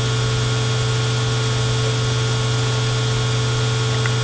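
Steady low electrical hum with a faint hiss: the background noise of a laptop's built-in microphone between spoken lines.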